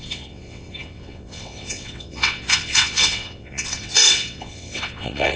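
Metal fork tapping and clinking against a ceramic dinner plate: a few light taps, then one sharp ringing clink about four seconds in.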